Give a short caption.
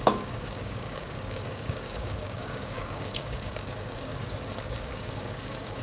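A silicone spatula scraping and knocking against a steel pan as cooked chicken is scraped out into a pressure cooker of gravy: scattered sharp clicks and taps over a steady low hiss.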